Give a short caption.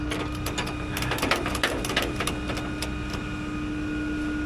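Rollback tow truck running with a steady hum and a low rumble.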